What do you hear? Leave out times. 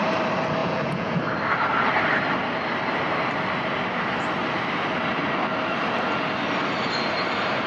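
Jet airliner engines.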